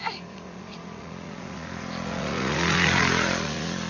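An engine passing by: a low, steady hum that grows louder to a peak about three seconds in and then fades. A brief click comes near the start.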